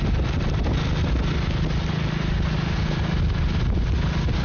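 Wind rushing over the microphone of a moving motorbike, with the engine's low steady hum underneath.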